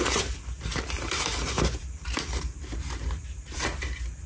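Paper banknotes rustling as they are counted by hand and slipped into a clear plastic zip pouch: a quiet run of short, irregular crisp rustles and light flicks.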